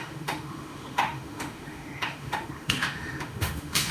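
Scattered light clicks and taps, about a dozen, spaced irregularly.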